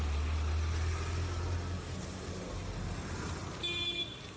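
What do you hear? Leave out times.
Road traffic on a wet street.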